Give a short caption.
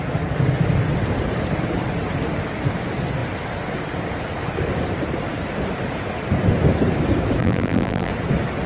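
Heavy rain pouring down in a steady, dense hiss. Low rolling thunder rumbles under it several times.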